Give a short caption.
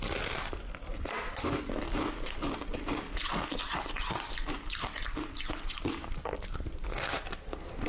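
Close-miked biting and chewing of a block of frozen shaved ice coated in milk powder: a steady run of crisp crunches as the ice is bitten off and ground between the teeth.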